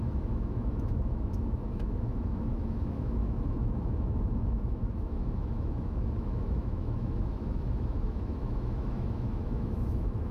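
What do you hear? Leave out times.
Car cabin noise while driving on a wet road: a steady low engine and road rumble with tyre noise, heard from inside the car.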